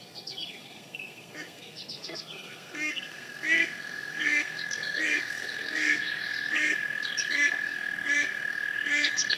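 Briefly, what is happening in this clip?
Mallard quacking in repeated series of short calls.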